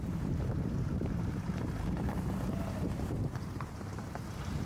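Wind buffeting the microphone, a steady low rumble, over the hum of car engines moving slowly past on a snowy street.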